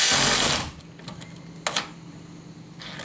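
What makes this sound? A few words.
power drill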